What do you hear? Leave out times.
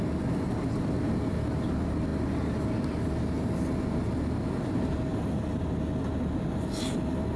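Steady in-cabin noise of an Airbus A340-600 on final approach: a dense low rumble of its Rolls-Royce Trent 500 engines and airflow.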